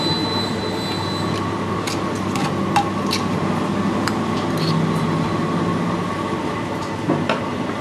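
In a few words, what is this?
knife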